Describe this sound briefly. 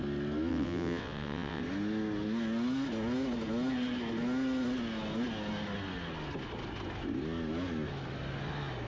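Two-stroke dirt bike engine, a Husqvarna TE300i, running steadily at low revs.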